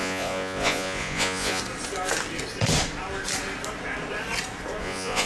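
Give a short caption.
Trading cards and hard plastic card holders being handled, with scattered sharp clicks and taps as the holders knock together and against the table.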